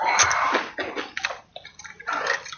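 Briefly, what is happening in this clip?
Close, wet eating sounds: chewing and lip-smacking while eating rice by hand, heard as irregular clicks and smacks.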